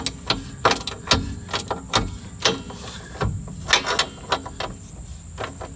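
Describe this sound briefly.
Socket ratchet clicking in short, irregular strokes as a 16 mm bolt on the rear spring's lower retainer is tightened.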